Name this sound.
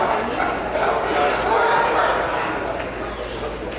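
crowd murmur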